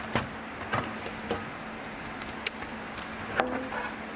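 Sheet-metal lid of a DVR case being worked loose and lifted off, with several sharp clicks and knocks as it comes free of the side grips, over a steady low hum.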